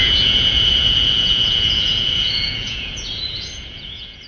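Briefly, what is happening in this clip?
A steady, high-pitched chorus of insects, with a few short bird chirps here and there.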